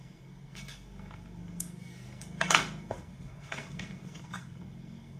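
Handling sounds from a neckband headset, its clear plastic bag and its cardboard retail box: scattered clicks and rustles, the loudest knock about halfway through, over a low steady hum.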